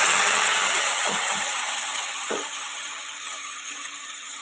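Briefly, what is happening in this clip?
Vegetables sizzling in hot oil in a nonstick kadai as they are stirred together with a freshly added ginger–radhuni paste: a loud hiss that slowly fades.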